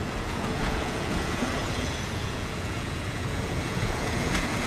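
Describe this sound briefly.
Hitachi diesel-electric locomotive passing, its engine humming low.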